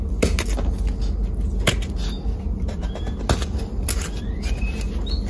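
A few sharp clicks and taps from handling a hard plastic helmet speaker mount, the loudest about half a second in, with fainter ticks between.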